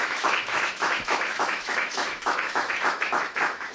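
Small audience applauding, many hands clapping densely; the applause dies away at the end.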